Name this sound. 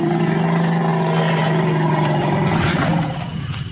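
elephant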